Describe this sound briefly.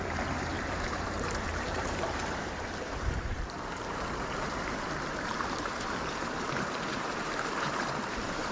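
A river running: steady rushing water.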